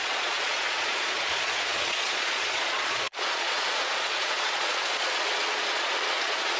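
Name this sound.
hiss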